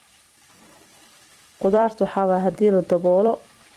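Meat and vegetables frying faintly in a cast-iron pot as they are stirred and tossed. About two seconds in a voice comes in loudly with long, steady-pitched notes for nearly two seconds, covering the frying.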